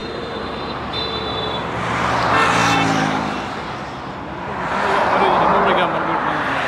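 Road traffic passing on a highway: the noise of passing vehicles swells and fades, loudest around three seconds in and again from about five seconds in.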